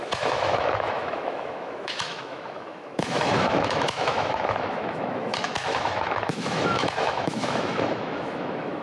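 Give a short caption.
Fireworks display.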